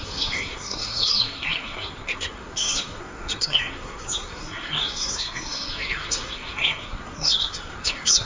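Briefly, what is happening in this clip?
Songbirds chirping and singing, a dense overlapping run of quick high chirps.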